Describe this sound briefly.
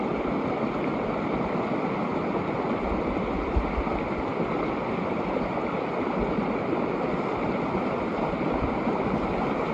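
Shallow snowmelt creek running over rocks in small riffles: a steady, even rush of flowing water.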